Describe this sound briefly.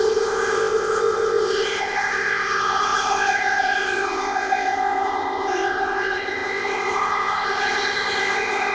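Table-mounted router running at full speed with a steady high whine.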